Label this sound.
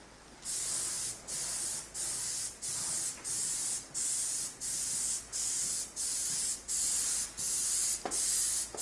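spray gun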